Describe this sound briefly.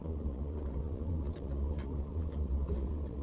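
A person chewing food, with scattered light clicks and crinkles from a plastic food container, over a steady low hum.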